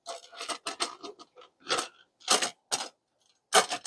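Plastic parts of a rotating jewelry organizer clicking and knocking as they are fitted together by hand: an irregular string of short, sharp clicks and taps.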